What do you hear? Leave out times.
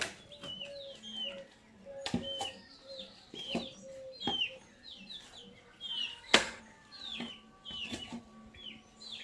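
Axe chopping firewood.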